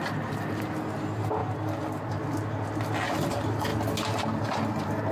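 Scattered light taps and clicks on a plastic tub where bearded dragons and crickets are moving about: one tap about a third of the way in, then a loose run of them in the second half, over a faint steady hum.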